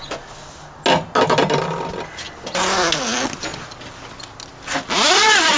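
Handling noise as a roll-out awning's fabric cover is opened: a sharp click about a second in, then scraping and rustling, with a longer rasping pull near the end.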